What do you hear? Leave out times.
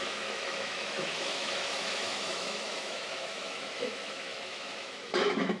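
Goat meat frying in an open metal pot, sizzling steadily.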